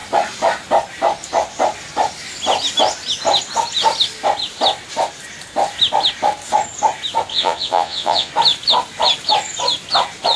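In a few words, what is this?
ducklings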